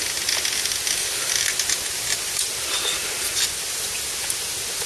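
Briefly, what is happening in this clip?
A few faint, sparse clicks of a toy John Deere 450D excavator's boom and bucket joints being worked by hand, over near-silent room tone.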